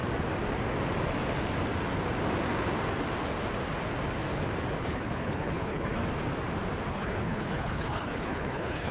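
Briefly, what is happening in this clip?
RS-25 liquid-hydrogen/liquid-oxygen rocket engine firing at full run during a static test on a test stand: a loud, steady, unbroken rush of noise that holds at the same level throughout.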